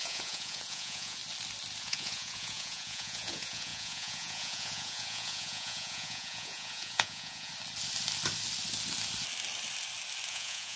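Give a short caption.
Cauliflower and potato pieces sizzling as they fry in a metal wok, with a steady hiss and a flat metal spatula scraping and knocking against the pan now and then as the pieces are stirred.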